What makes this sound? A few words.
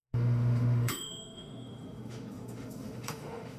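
microwave oven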